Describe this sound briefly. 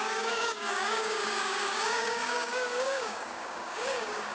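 JJRC P175 brushless FPV racing quadcopter's motors and propellers whining in flight, the pitch rising and falling as the throttle changes.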